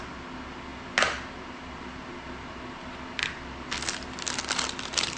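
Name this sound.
plastic bag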